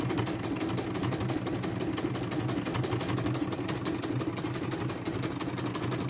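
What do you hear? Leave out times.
CNY portable computerized embroidery machine stitching at speed: a fast, even run of needle strokes over the motor's hum.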